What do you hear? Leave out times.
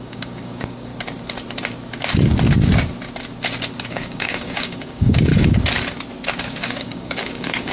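Plastic pieces of a Pyrastar twisty puzzle clicking and clacking as its faces are turned by hand, in quick irregular clicks.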